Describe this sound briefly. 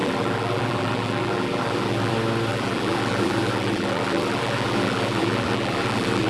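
Toro TimeCutter MyRide zero-turn mower's engine running under load as it mows thick, tall, wet field grass.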